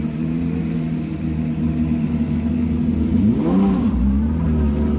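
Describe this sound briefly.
Porsche 911 GT3 Cup (992) race car flat-six engine idling with a lumpy, steady note.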